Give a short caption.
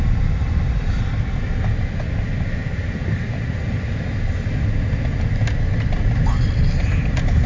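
Steady low rumble of a car being driven, heard from inside the cabin: engine and tyre noise on a snow-covered road.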